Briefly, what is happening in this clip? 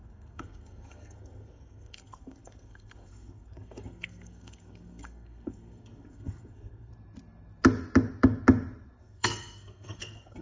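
Palm-oil soup in a pot.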